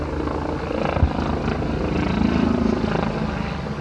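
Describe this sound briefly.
NYPD police helicopter flying low overhead.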